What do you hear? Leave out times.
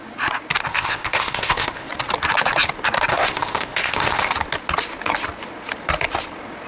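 Computer keyboard typing in quick runs of keystrokes.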